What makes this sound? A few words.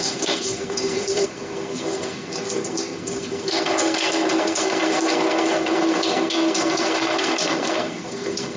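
water tap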